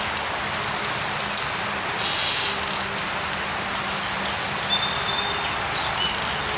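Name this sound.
fly reel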